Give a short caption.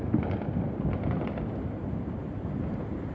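Many distant fireworks going off at once: a continuous low rumble of booms with scattered small pops and crackles, no single bang standing out.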